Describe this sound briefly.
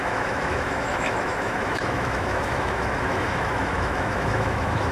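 Steady rush of a small stream's flowing water.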